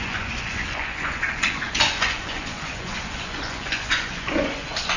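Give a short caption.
Young pigs feeding and rooting on a wet concrete pen floor.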